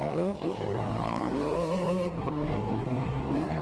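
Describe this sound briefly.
Motocross dirt bike engine heard close up from the rider's own bike, its pitch rising and falling over and over as it is revved up and backed off around the track.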